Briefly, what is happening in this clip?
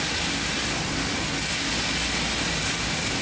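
Baby spinach sautéing in olive oil in a frying pan: a steady sizzling hiss that swells now and then as the leaves wilt and give up their moisture.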